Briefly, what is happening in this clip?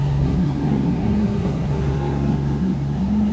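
Cabin drone of a Tecnam P2006T's two Rotax 912 four-cylinder engines and propellers in steady cruise.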